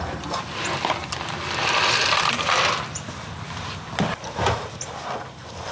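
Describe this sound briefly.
A plastic folding step stool clacks and is set down on the ground beside a cow.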